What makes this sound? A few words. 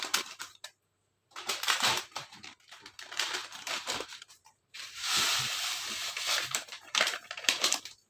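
packet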